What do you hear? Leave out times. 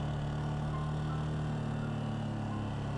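Yamaha Serow 250's air-cooled single-cylinder four-stroke engine running under way at a steady cruising speed, its pitch shifting a little up and down a few times with the throttle.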